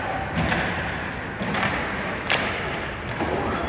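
Ice hockey play: a few sharp knocks of stick, puck or boards, the loudest about two and a half seconds in, over steady arena background noise.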